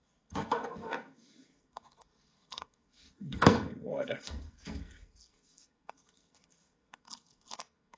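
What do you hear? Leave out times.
Plastic measuring spoons scooping powdered dye and tapping against a plastic tub, with a wooden stick scraping a heaped spoon level. It is a run of small clicks, scrapes and knocks, with a few louder knocks.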